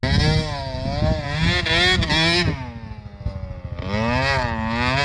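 Dirt bike engine revving up and down, its pitch wavering with the throttle; the revs ease off around three seconds in and climb again near the end.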